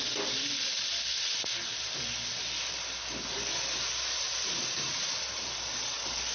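Chicken, tomatoes and green chillies sizzling in hot oil in a pan as yogurt is stirred in with a spatula. The sizzle is loudest at first, then settles lower after a sharp click about one and a half seconds in.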